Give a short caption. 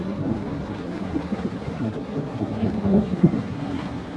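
Thunder rolling over steady rain on a pop-up hunting blind.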